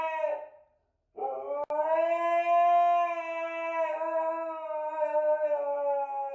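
Siberian husky howling: a howl that breaks off under half a second in, then after a short pause one long, steady howl of about six seconds.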